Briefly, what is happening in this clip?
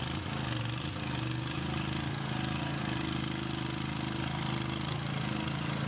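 Custom monster lawn mower's engine running steadily as its big lug tires churn through pond water.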